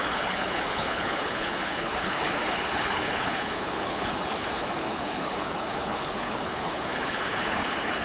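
Steady rush of wind and road noise from a vehicle driving at speed. Right at the start, another vehicle passes close by with a brief whoosh.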